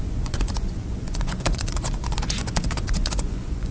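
Computer keyboard typing: a quick, irregular run of faint key clicks that stops shortly before the end, over a low steady hum.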